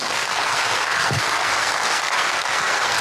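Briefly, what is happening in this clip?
Audience applauding in an auditorium.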